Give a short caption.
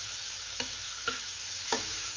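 Minced pork sizzling in hot oil in a wok.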